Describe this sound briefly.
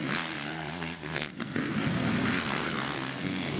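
Motocross bike engines running and revving on a dirt track, several machines at once, pitch rising and falling with the throttle.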